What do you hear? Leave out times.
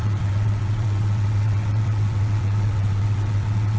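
Cessna 180 Skywagon's Continental O-470 six-cylinder engine and propeller running at a constant power setting in flight, a loud, steady low drone heard from inside the cockpit.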